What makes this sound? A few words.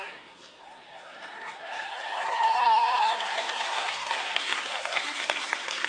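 applause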